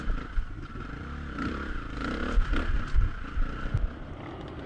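Enduro dirt-bike engine heard close from an onboard camera, revving up and down as it claws over rocks, with sharp knocks and clatter from the bike hitting the ground. About four seconds in, the sound drops to a quieter, steady background.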